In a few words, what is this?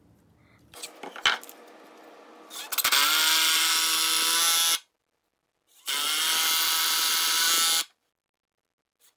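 power drill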